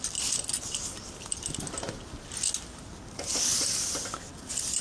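Metal bangles jingling on a wrist and fabric rustling as a cloth tape measure is unrolled and laid along a length of fabric: scattered light rustles and clinks, with a longer rustle about three and a half seconds in.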